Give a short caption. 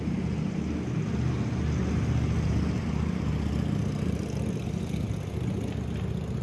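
A motor vehicle passing close by.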